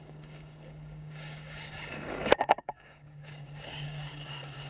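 Traxxas 1/16 rally RC car driving and sliding on asphalt: a rushing noise of tyres and motor builds, breaks into a few sharp clicks about two and a half seconds in, then comes back, over a low steady hum.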